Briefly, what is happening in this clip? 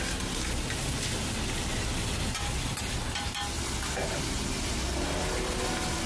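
Sausages, an egg and meat frying on a flat-top griddle, sizzling steadily, with a few sharp clicks of metal tongs and a spatula against the griddle, over a low steady rumble.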